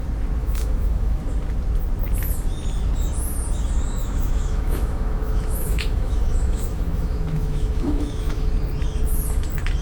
Vicolo dei Calafai, Trieste, Italy - near Comando Militare
night creatures and their doings
8 September 2013